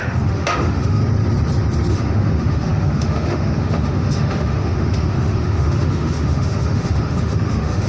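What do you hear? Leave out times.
Steady low rumble of a boat's engine.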